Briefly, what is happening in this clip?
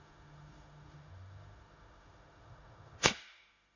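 A few sharp cracks.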